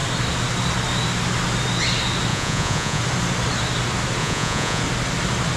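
Steady background noise with a low hum, and a faint short high chirp about one and a half seconds in.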